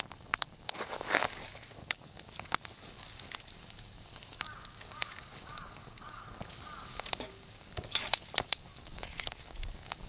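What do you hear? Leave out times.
Split-log wood fire crackling in a steel fire bowl, with a constant run of sharp, irregular pops and snaps over a soft hiss of flame.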